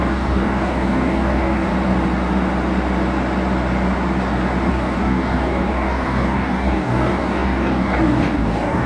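Bobcat S205 skid steer loader's diesel engine running steadily as the machine works.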